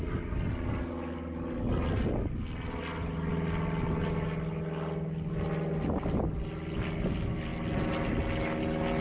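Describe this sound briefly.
A steady mechanical hum made of many even tones, with a few short swoops in pitch, of the kind a propeller-driven motor makes.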